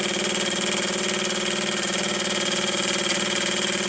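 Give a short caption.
Milling machine running steadily with an even hum, its 10 DP gear cutter milling the last tooth space of a 13-tooth gear.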